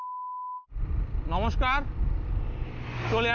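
A steady single-pitch test-tone beep that cuts off just before half a second in. Then a loud low rumble of wind on the microphone and road noise from a moving scooter, with a man starting to talk over it.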